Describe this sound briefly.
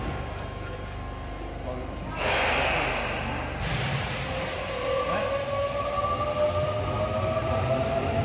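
Tobu 20050 series subway train pulling out of the station.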